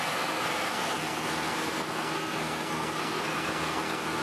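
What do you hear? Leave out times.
Cessna 172's piston engine and propeller droning steadily in flight, heard from inside the cabin, with rushing air noise; its pitch shifts slightly now and then.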